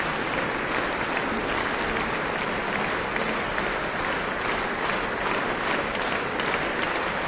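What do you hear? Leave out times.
Audience applauding steadily: a continuous, even wash of many people clapping.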